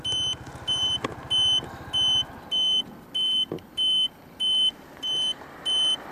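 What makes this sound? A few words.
indicator beeper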